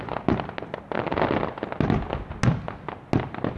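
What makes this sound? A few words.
fireworks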